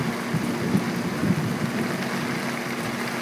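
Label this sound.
rain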